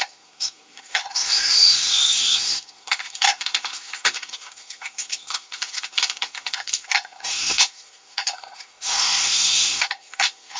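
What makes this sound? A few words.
drill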